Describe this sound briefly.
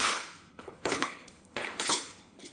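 Thin tin sheet pieces of a flattened vintage toy car crunching, clinking and scraping under the lug soles of heavy combat boots as they step and grind on them.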